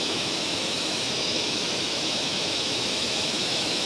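Steady, even outdoor background hiss, strongest in the high range, with no distinct events.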